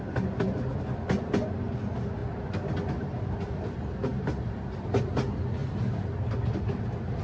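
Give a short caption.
A 12-inch gauge miniature train running along its track, heard from an open passenger carriage: a steady rumble of wheels on rail, with irregular sharp clicks and clacks as the wheels pass over rail joints and points.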